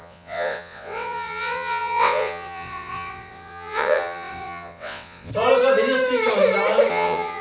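A young boy crying in a string of long, drawn-out wails, each a second or two long with short breaks between them. The loudest wail comes near the end.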